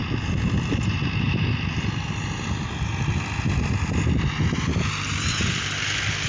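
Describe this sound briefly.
Wind buffeting the microphone outdoors, over a running vehicle engine.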